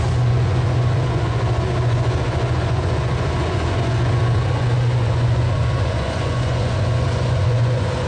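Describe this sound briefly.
Norfolk Southern freight train passing close, its wheels rolling steadily on the rails.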